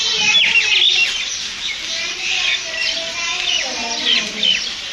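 Small birds chirping: many short, quick chirps that slide down in pitch, busiest in the first second or so and sparser afterwards.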